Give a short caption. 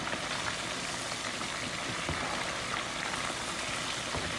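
Chicken wings deep-frying in a pot of very hot oil.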